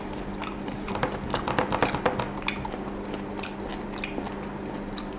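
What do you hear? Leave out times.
Soft chewing and mouth noises with small scattered clicks of handling at a table, over a steady low electrical hum.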